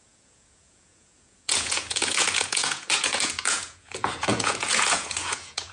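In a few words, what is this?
plastic packaging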